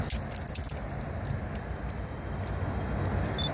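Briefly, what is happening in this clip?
Low steady rumble of CN yard diesel locomotives, an EMD GP9RM with its slug and a GP38-2W, creeping slowly through the yard.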